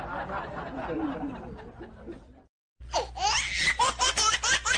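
A fading jumble of noise cuts off about two and a half seconds in. After a short gap, high-pitched laughter like a baby giggling starts, in quick rhythmic bursts.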